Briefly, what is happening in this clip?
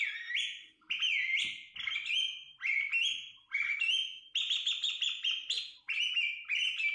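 Chioccolo, a small mouth-held bird-call whistle, blown in a fast, unbroken run of short chirps and warbling whistles that imitate birdsong.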